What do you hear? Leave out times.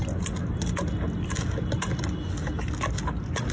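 Irregular light clicks and taps of utensils against a metal bowl while the chokha mash is mixed, over a steady low background hum.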